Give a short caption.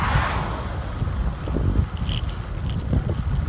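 Wind buffeting the microphone of a camera carried on a moving road bicycle: a loud, gusty rumble throughout.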